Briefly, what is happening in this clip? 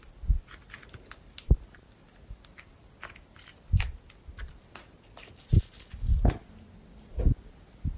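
Slime and putty squeezed and kneaded by hand.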